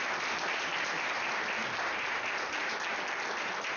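Audience applauding steadily, a dense patter of many hands clapping in a hall after a speech ends.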